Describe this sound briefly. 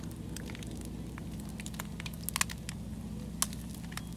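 Eggs and meat frying in a pan and on a griddle, the hot fat crackling with frequent sharp pops over a steady low hum. Egg shells are cracked on the pan's rim.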